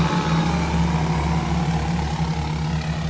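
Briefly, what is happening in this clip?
Tractor diesel engines, a Swaraj 963 FE and a John Deere 5050D, running hard in a chained tug-of-war, with a steady low engine pulse.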